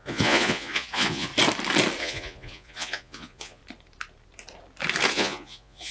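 Paper rustling and crinkling as loose papers and documents are handled and shuffled, in several bursts; the longest comes in the first two seconds.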